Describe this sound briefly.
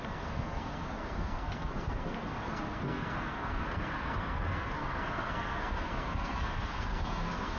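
City street traffic noise: a steady wash of cars passing on a multi-lane road.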